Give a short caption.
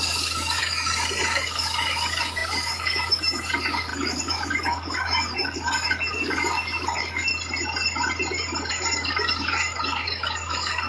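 Truck-mounted borewell drilling rig at work: a steady engine drone under the rushing splatter of muddy water and rock cuttings spraying up out of the bore around the drill pipe.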